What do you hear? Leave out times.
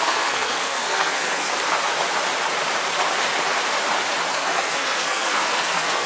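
Rain pouring steadily onto a sailboat at anchor, hissing evenly on the deck, the wheelhouse roof and windows, and the sea around the boat.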